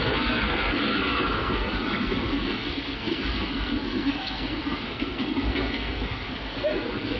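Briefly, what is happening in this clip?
Long freight train of autorack cars rolling past, with steady wheel and rail noise.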